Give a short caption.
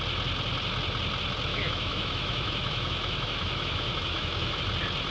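A pickup truck's engine idling steadily, a low even hum, with a steady high-pitched hiss over it.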